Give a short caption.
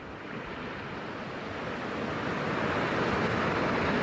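Sea surf.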